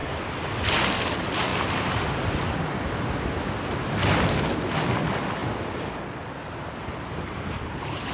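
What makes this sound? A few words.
ocean waves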